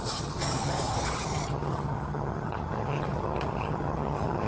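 Aerosol spray can spraying in two hisses, a short one and then one about a second long, followed by a few light footsteps on pavement.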